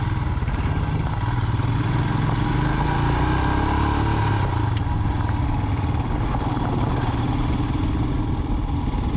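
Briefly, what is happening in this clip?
Royal Enfield motorcycle's engine running at low road speed over gravel, its pitch rising and falling a few times as the throttle opens and closes, with wind and tyre-on-gravel noise.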